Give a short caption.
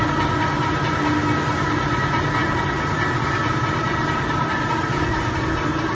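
SCS Automaberg Easy Fly front-edge cutting machine running empty, a steady mechanical hum and whir of its motors with several steady tones held over it and no cutting strokes. It grows gradually a little quieter.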